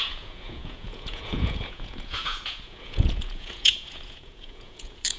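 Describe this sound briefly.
Handcuffs being put on a person's wrists behind their back: scattered sharp metallic clicks amid clothing rustle and close handling noise on a body-worn camera.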